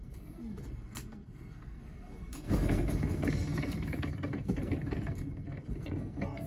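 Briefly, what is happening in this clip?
Bus engine and road noise heard inside the driver's cab while driving, a steady low rumble.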